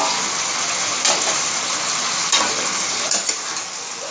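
Mutton pieces in spice paste sizzling in a pan as they are stir-fried (kosha), with a spatula stirring and scraping against the pan a few times.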